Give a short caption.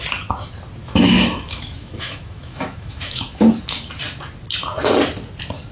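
Close-miked eating sounds of a person chewing a mouthful of rice with wet smacks and clicks, and fingers gathering rice on a steel plate.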